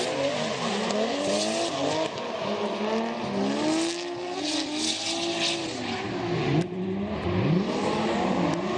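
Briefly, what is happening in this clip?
Two drift cars launch together and run a tandem drift battle.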